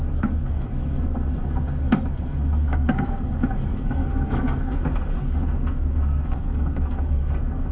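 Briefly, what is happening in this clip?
Coupled pair of ČKD Tatra T6A5 trams running along the track, heard from the driver's cab: a steady low rumble with irregular clicks and knocks from the wheels on the rails, and a faint whine that comes and goes.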